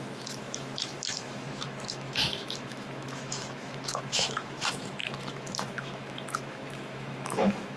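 Dog licking and chewing at something on the table top: short wet clicks and smacks at irregular intervals, a few louder ones about halfway through and near the end, over a faint steady low hum.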